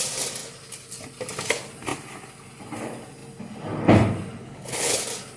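Aluminium foil crinkling as a sheet is handled and pressed over a glass salad bowl, with a few small clicks and one dull thump about three and a half seconds in.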